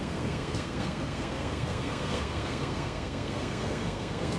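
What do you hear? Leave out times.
An InterCity 225 train's Mark 4 coaches rolling steadily past as the Class 91-hauled train pulls out, with wheels clacking over the rail joints.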